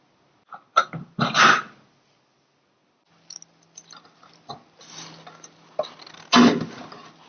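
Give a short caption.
Tin toy parts knocking and clacking as they are handled: a few separate sharp knocks with dead silence between.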